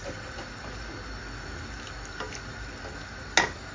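A pot of dried-fish and shrimp curry bubbling over a gas burner while a wooden spatula stirs it, with faint scrapes and one sharp knock of the spatula against the pot about three and a half seconds in.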